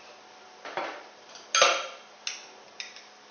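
A metal spoon clinking against a small glass bowl while stirring yeast and sugar into water. There are about five separate clinks, and the loudest comes about one and a half seconds in.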